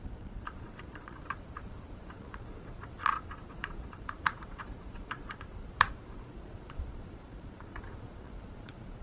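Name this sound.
screwdriver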